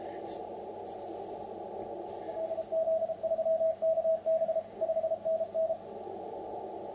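Morse code (CW) signal from the Liberian station A82X received on a ham transceiver on the 10 m band: a single tone of about 650 Hz keyed in dots and dashes, starting about two seconds in and lasting about three and a half seconds. It sits over a steady, muffled hiss of band noise passed through a narrow receive filter.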